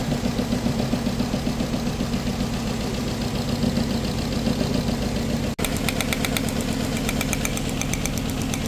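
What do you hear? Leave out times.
Four-cylinder engine of a 2007 Nissan Tiida (Versa) hatchback idling with a regular pulsing beat, with one cylinder (number four) not firing.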